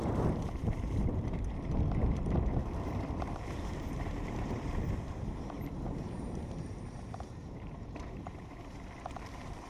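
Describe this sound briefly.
Wind buffeting the microphone and the mountain bike rattling over a rough dirt trail at speed, a steady low rumble with a few sharp knocks from bumps.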